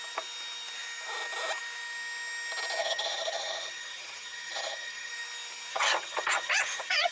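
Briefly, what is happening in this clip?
Hands working at a small wooden box: a paper towel rubbing and wiping over it, with light clicks and knocks of handling.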